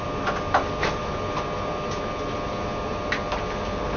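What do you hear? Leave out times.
Scattered light clicks and taps of plastic handpieces and their cables being handled on a plasma beauty machine, over a steady electrical hum.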